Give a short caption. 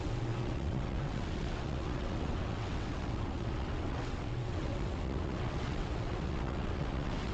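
Small boat running at speed: heavy wind buffeting the microphone over the rush of water from the hull and wake.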